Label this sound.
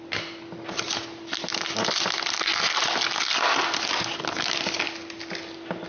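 card wrapper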